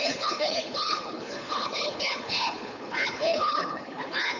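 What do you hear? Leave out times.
A high-pitched voice reciting in short, rising and falling phrases.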